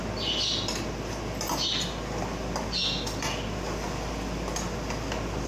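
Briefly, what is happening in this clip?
A kitchen utensil clinking and scraping against a small frying pan on a gas stove in short, irregular strokes, over a steady low hum.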